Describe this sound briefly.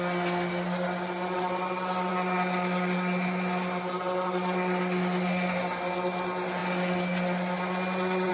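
Electric random orbital sander running with a steady hum while sanding down the surface of a carved, painted wooden sign.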